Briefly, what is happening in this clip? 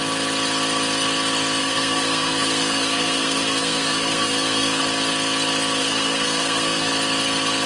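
Pressure washer running steadily: an unchanging engine drone with a constant hiss of high-pressure water spray.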